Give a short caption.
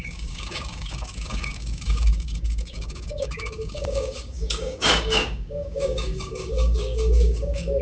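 Stiff-bristled brush swept over a sanded pine wood clock face to clear the sanding dust: a run of short, irregular scratchy strokes.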